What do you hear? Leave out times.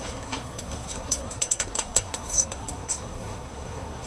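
Metal clinks and knocks as moulding sand is packed and tapped around metal casting flasks, in bursts of rapid taps, over a steady machine hum.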